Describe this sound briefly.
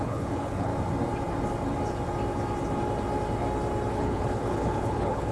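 Vintage bus engine running steadily as the bus drives along, a low drone with a fainter whine that slowly rises and falls in pitch.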